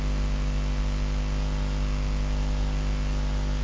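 Steady electrical hum with a stack of low tones, under an even background hiss, with no other sound on top.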